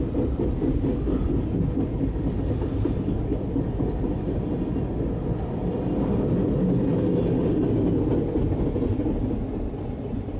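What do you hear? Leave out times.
A mixed freight train's boxcars and tank cars rolling past at close range, heard from inside a vehicle: a steady low rumble of wheels on rail, with dense clicking as the wheels run over the rail joints.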